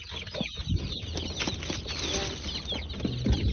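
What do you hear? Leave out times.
KUB kampung chickens clucking and calling, with many short high calls throughout. A few sharp knocks break in along the way.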